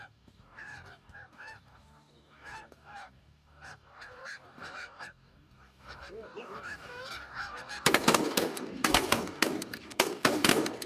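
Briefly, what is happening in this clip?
Canada geese honking as a flock circles low.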